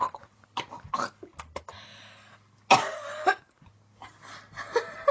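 Girls coughing and gagging in a string of short, irregular bursts, the loudest about three seconds in: a reaction to a foul-tasting jelly bean.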